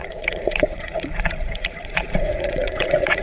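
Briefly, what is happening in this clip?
Underwater sound picked up by a submerged camera: water sloshing and gurgling, with many sharp clicks and crackles scattered throughout.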